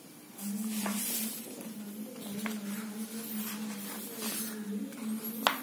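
Paper rustling and handling as sheets are moved and pages shifted, with a few light clicks and one sharp tap near the end, over a steady low hum.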